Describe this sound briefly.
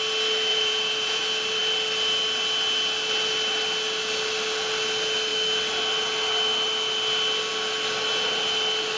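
Novete cordless handheld wet-and-dry vacuum cleaner switched on.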